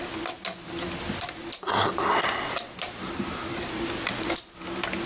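Plastic push-down pegs on a mechanical 24-hour timer dial being pressed in one after another with a fingertip, each 15-minute peg clicking. The clicks come in a quick, uneven run, about two or three a second.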